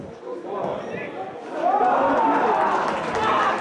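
Several men's voices shouting on a football pitch. The voices turn loud about halfway through, as a goal goes in.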